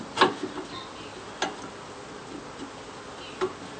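A few light metallic clicks and knocks, the first and loudest just under half a second in, as the tool rest of a GMC ML100 wood lathe is moved on its banjo and clamped into position.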